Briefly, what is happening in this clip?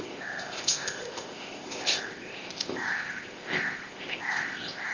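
Close-up eating sounds of fried hilsa fish and rice eaten by hand: wet chewing, lip smacks and sharp clicks as fingers pick flesh off the bones.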